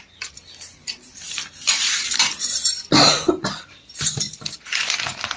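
Newspaper sheet rustling and crinkling as it is handled and lifted, in two stretches, with one short, sharp, louder sound a little past two and a half seconds in.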